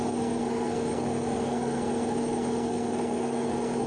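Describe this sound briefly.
Hoover Optima OPH714D washing machine on its final spin, the drum turning at a steady high speed: an even motor whine with a two-note hum that does not change.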